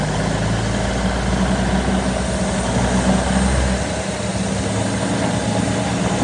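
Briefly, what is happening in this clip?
Old flatbed semi truck's diesel engine running at low speed as the truck rolls slowly across a gravel yard.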